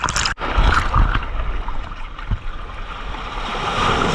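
Sea waves sloshing and swirling around a camera held at the water's surface, with a wave washing over it near the end.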